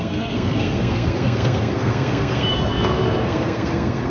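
Steady low rumble of vehicle engines and traffic, with a hiss over it and a short high-pitched tone about two and a half seconds in.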